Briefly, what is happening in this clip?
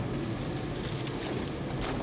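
Car engine and tyre-road noise heard from inside the cabin while driving.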